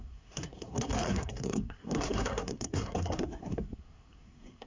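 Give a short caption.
Screwdriver prying at the edge of a 2008 Nissan Qashqai's plastic door card, with irregular scraping and sharp clicks as the trim clips are levered out of the metal door.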